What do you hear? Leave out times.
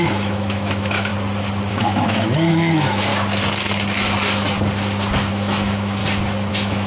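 A steady low electrical hum.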